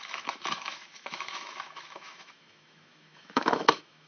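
Hand rummaging through folded paper slips in a clear plastic tub: a crinkly rustle of many small clicks and scrapes. After a short lull, a slip is pulled out and unfolded with a brief loud crackle near the end.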